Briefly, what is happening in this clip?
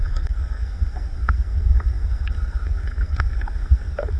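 Small waves lapping and sloshing around an action camera held at the water's surface, heard through its waterproof housing as a steady muffled low rumble with scattered small clicks and splashes of water.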